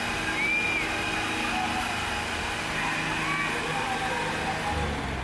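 Two diesel tractor engines, a Mahindra Arjun Ultra-1 555 DI and a John Deere, running hard under load as they pull against each other in a tractor tug-of-war, with a louder low rumble near the end. Shouts from the crowd come over it.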